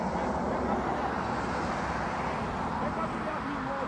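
Steady outdoor background noise, a dense low rumbling hiss that begins abruptly, with faint distant voices in the last second.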